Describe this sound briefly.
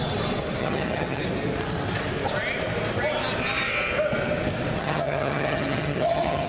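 Indistinct voices and shouts echoing in a gymnasium, with occasional squeaks and thumps from the wrestlers' bodies and shoes on the mat.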